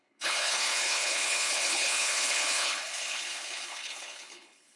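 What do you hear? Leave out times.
Toyota 4A-FE four-cylinder engine turned over on its starter motor with the spark plugs removed, spinning freely to blow out the oil poured into the cylinders for a wet compression test.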